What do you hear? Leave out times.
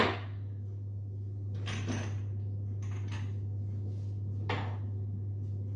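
Tins and jars being taken from a kitchen wall cupboard and set down on a stone worktop: scattered knocks and clinks.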